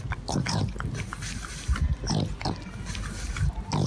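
A pug breathing noisily through its flat nose, with a few short, irregular snorts.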